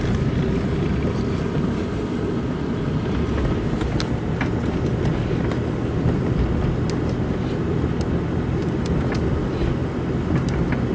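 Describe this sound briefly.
Car driving along a rough country road.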